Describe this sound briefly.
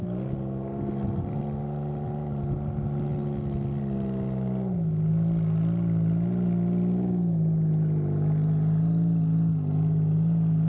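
Off-road trial buggy's engine revving and labouring under load as it climbs over obstacles, its pitch rising and falling with the throttle.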